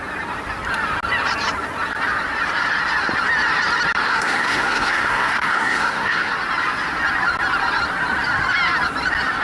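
A large flock of greater white-fronted geese calling in flight, a dense chorus of many overlapping honking and yelping calls. The chorus swells toward the middle, fades and then cuts off sharply just before the end.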